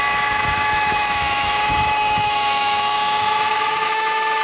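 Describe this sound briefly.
Electric plunge router running at full speed with a steady high whine while it cuts a circle in a wooden board.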